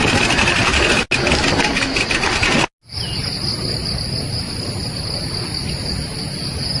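Scuffing and rustling noise as a mountain bike is pushed on foot up a dirt trail. Then, after a sudden cut, a steady high drone of insects chirring.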